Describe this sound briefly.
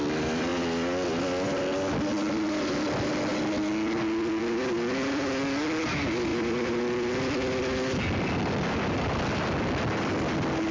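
Suzuki RM125's single-cylinder two-stroke engine revving while riding.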